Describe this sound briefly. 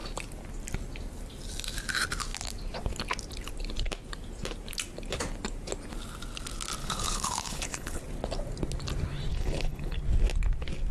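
Close-miked biting and chewing of fresh strawberries: soft, juicy bites and wet mouth clicks, picked up by a pair of ASMR microphones.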